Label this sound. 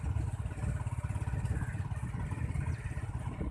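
motorcycle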